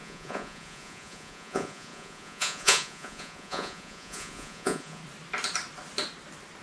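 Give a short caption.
Irregular light clicks and taps, a dozen or so, from a Quad Lock mirror mount being adjusted and done up on a motorcycle's mirror stem.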